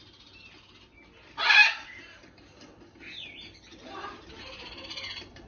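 Alexandrine parakeet giving one short, loud, harsh squawk about two seconds in, followed by quieter scratchy chatter.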